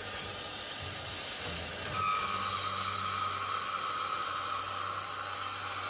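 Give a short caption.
INTOREX MTA 500 slot drilling machine running: a steady motor hum under a high hiss.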